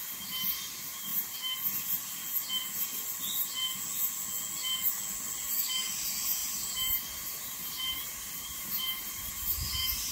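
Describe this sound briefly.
Insects trilling in chorus, several overlapping steady high-pitched tones with one chirping in a regular pulse, faint.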